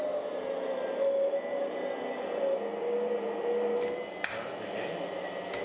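Hydraulic pump of a 1/14 scale RC front-shovel excavator whining steadily as the bucket is worked, its pitch dipping slightly about two seconds in. A sharp click about four seconds in.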